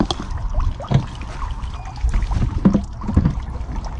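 Whitebait net being handled in the river: irregular knocks and clunks with water sloshing around the net.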